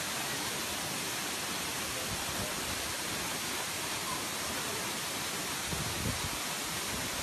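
Waterfall plunging onto rock and into a pool: a steady, dense rush of falling water that does not let up.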